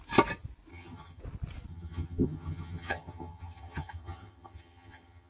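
Hollow concrete blocks being set down and shifted into place on a concrete foundation: a few sharp knocks and scrapes, the loudest shortly after the start.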